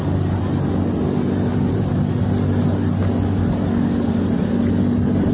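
Steady low drone of a distant engine, with faint short high chirps every second or two.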